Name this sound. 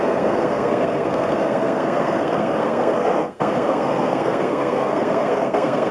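balloon burner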